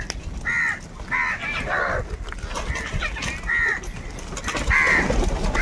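A flock of house crows cawing: about eight short, harsh caws spread over the few seconds, some overlapping, with sharp clicks between the calls.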